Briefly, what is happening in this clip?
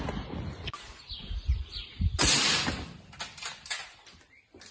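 Rifle shots at cattle.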